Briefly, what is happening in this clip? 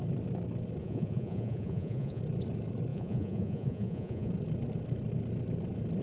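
Small boat's motor running steadily at low speed, a constant low rumble with no change in pitch.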